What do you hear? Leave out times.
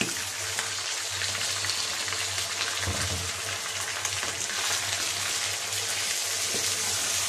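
Raw chicken pieces sizzling steadily in hot oil with sliced onions in a non-stick wok. A wooden spatula stirring them gives a few faint knocks and scrapes.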